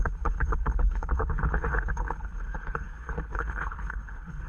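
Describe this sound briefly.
Stand-up paddle splashing through the water on each stroke, with water sloshing and lapping against the board, and wind rumbling on the microphone.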